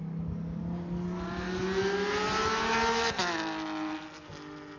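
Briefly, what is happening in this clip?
A supercar engine under hard acceleration, its pitch climbing steadily.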